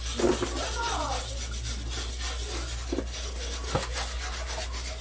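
Wire whisk stirring and scraping around a cast-iron skillet of thickening milk sauce, a steady run of soft rubbing strokes against the pan.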